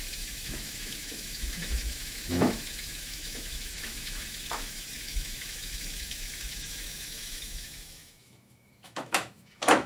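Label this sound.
water tap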